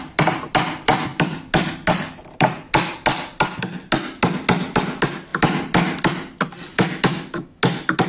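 Wooden-handled chisel being struck over and over as it chops a mortise into a block of hardwood: sharp knocks at about three a second, with a brief pause shortly before the end.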